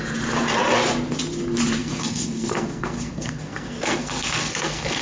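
Paper and plastic rustling and crinkling as sticker sheets and a planner in a clear plastic wrapper are handled, with the loudest swell about half a second in. A faint steady hum runs underneath.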